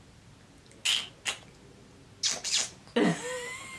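A person's short breathy puffs and snorts of held-back laughter, three of them, then a louder voiced laugh breaking out near the end.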